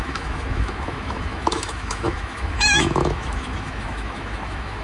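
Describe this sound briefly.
Domestic cat in labour crying out.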